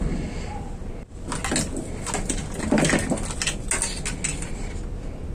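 Scattered light clicks and taps, as of small parts being handled on a workbench, over faint room noise.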